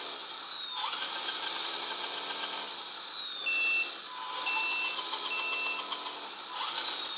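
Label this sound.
RC dump truck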